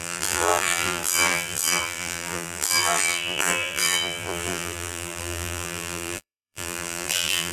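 A spatula scraping and clinking against a kadai as a fish, onion and tomato mixture is stirred: about eight sharp knocks with short ringing in the first four seconds, then a faint steady sizzle with one more clink near the end.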